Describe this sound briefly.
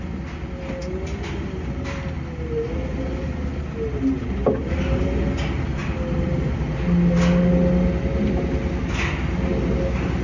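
Loaded car-hauler trailer on the move: a steady low rumble of engine and road noise that slowly grows louder, with clicks and rattles from the trailer and a wavering whine.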